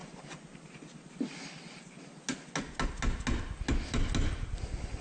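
A hammer tapping a putty knife into the sealed seam of a Tesla Model S DC/DC converter's metal housing, driving the blade in to cut the adhesive. About a dozen quick strikes, roughly four a second, starting about halfway in, with the last strike the loudest.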